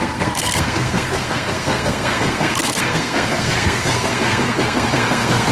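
SY-class 2-8-2 steam locomotive approaching slowly. It makes a steady rumble with a short hiss about every two seconds, growing a little louder.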